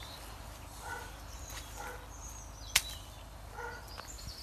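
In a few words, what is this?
animal call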